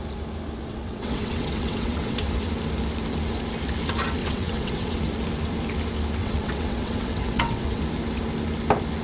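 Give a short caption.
Battered fish frying in hot oil in a cast-iron skillet: a steady sizzle with crackles that gets louder and quieter a few times.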